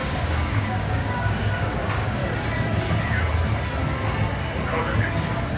inside a big store in the manga department movie and game automats sounds everywhere
international city scapes - social ambiences